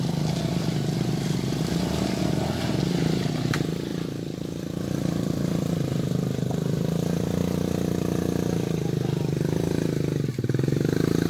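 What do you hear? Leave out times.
Small motorcycle engines running and being revved, the pitch rising and falling.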